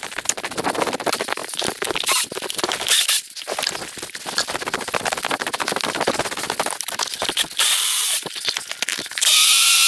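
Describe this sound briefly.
Footsteps crunching through snow.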